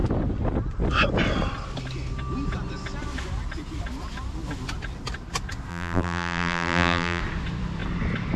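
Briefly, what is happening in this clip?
Cabin noise inside a moving Chevrolet car: engine and road noise.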